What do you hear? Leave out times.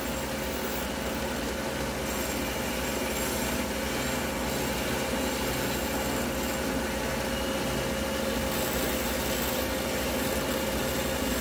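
Taurus 3 diamond-plated ring saw running steadily, its blade cutting into a thick fused dichroic glass pendant. A constant mid-pitched tone sits over an even hiss of the cut.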